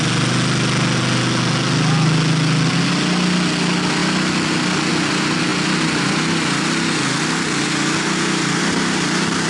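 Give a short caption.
Supercharged engines of custom pulling tractors running flat out under load, the engine note wavering up and down as they pull.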